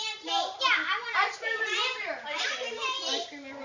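Children's voices chattering and talking over one another, with no words clear enough to make out.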